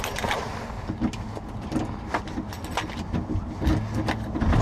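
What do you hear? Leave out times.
A bunch of keys jangling while a key is pushed into a door knob's lock and turned, with sharp metallic clicks.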